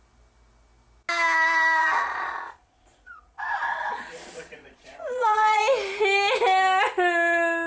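A woman wailing and crying out in exaggerated distress: one held high cry about one and a half seconds in, then breathy sobbing and a string of wavering, rising-and-falling wails over the last few seconds.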